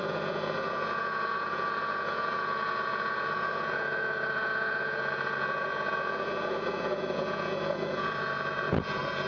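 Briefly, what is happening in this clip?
Kubota BX sub-compact tractor's three-cylinder diesel engine running steadily.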